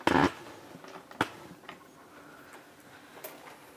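Handling noise as a Blu-ray player is pulled out of its white foam packaging and lifted: a short rustling scrape about a third of a second in, a sharp click about a second later, then faint taps and rubs.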